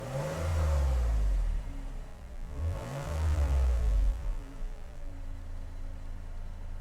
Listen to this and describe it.
Sound effects > Vehicles
VEHCar-Tascam DR05 Recorder Toyota Highlander, Revving Nicholas Judy TDC
A Toyota Highlander revving.
car, rev, Tascam-brand, Tascam-DR-05, Tascam-DR05, toyota-highlander